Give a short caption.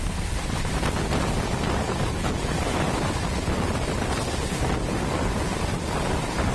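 Passenger train running along the track: a loud, steady rush of wheel and rail noise with wind buffeting the microphone.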